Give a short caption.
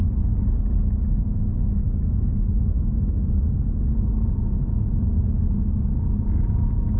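Steady low rumble of road and engine noise inside a moving car.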